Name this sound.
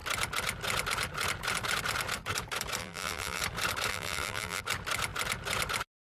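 typewriter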